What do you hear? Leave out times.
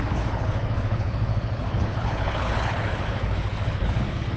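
Steady low rumble of riding a Yamaha Aerox scooter slowly along a street: wind and engine noise on the microphone, with passing traffic swelling several times.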